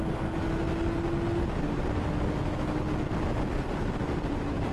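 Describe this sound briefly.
2005 Yamaha YZF-R6's 600 cc inline-four running steadily at freeway speed.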